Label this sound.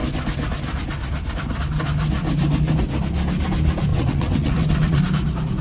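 shoe brush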